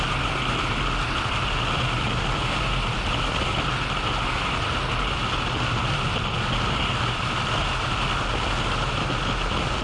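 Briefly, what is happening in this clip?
Steady wind rush on a moving action camera's microphone, over continuous engine and road noise from the vehicle it rides on.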